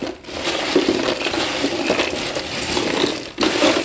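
Phone microphone being handled close up: loud rustling and crackling with scattered clicks.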